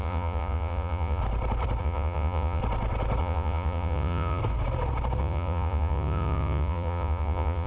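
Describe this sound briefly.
Suzuki SV650's V-twin engine running at low speed while filtering through slow traffic, its rumble rising and falling with the throttle.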